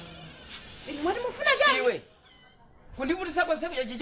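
A person's voice in two drawn-out, wavering vocal phrases: one about a second in, the other starting near the end.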